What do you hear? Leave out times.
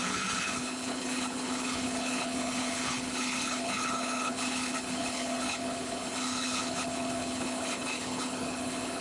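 Benchtop bandsaw running, its blade cutting through an oak V-block jig and the .50 caliber brass cartridge case clamped in it. The cutting noise comes and goes in several stretches over the steady hum of the motor.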